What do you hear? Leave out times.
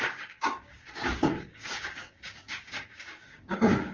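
Stone slabs and bricks being shifted and set in place: irregular knocks and scrapes of stone against stone and concrete.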